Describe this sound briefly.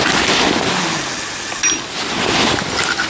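Handling noise from a spinning rod and reel being worked by hand: soft rustling of clothing close to the microphone with a few short, sharp clicks.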